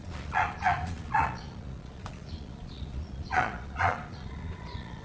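Several short animal calls in the background: three about half a second in and two more around three and a half seconds in.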